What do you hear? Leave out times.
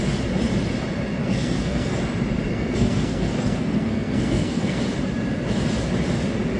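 Freight train of tank wagons rolling past: a steady rumble of steel wheels on the rails, with regular clicks as the wheelsets go by.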